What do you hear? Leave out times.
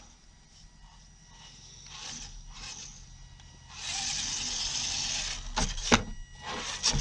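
CR-12 Tioga RC crawler working its way over wooden planks.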